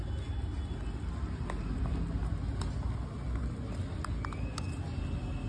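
Steady low background rumble with a few light clicks of a steel spoon scraping and tapping a steel chutney tin and a foil plate.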